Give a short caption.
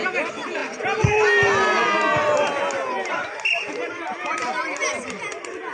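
Crowd of spectators chattering and calling out, many voices overlapping.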